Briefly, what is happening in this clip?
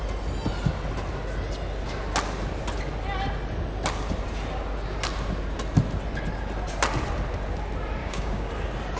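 Badminton rackets striking a shuttlecock in a doubles rally.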